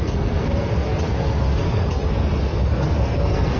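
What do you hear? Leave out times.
MTR C-stock electric multiple unit, built by CNR Changchun, pulling out of the station: a steady low rumble of the train on the track that grows slightly louder as it gathers speed.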